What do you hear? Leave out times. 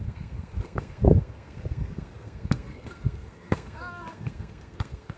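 Open-air ambience with faint distant voices, a few low rumbles and light clicks.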